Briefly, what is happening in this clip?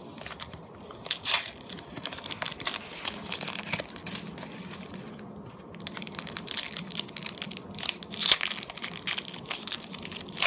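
A sleeved Pokémon booster pack is crinkled and torn open.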